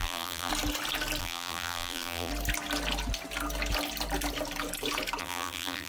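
Chicken broth poured from a carton into a large stainless steel stockpot: a steady splashing stream of liquid into the pot. A faint steady hum runs underneath.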